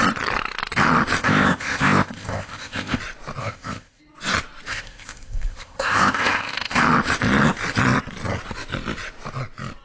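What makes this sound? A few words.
dog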